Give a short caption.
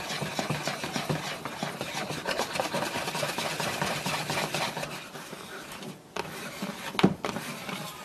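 Wire whisk beating batter in a plastic bowl.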